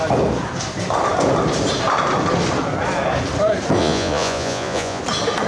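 Bowling-alley din: indistinct chatter of voices over the rumble of a bowling ball rolling down the lane and the clatter of pins.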